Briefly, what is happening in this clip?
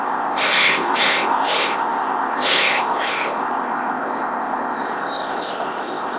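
Crows cawing in short series of two to four harsh calls, several series in turn with pauses between, over a steady background hiss.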